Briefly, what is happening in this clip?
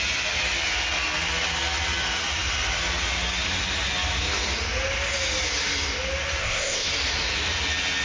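Angle grinder working on metal.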